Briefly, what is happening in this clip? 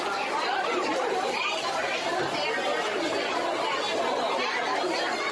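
Many people talking at once: the steady chatter of a busy crowd, no single voice standing out.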